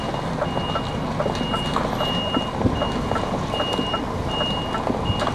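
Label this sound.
reversing alarm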